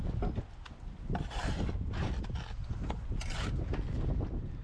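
Irregular rough scraping and rubbing with scattered knocks, over a low rumble of wind on the microphone.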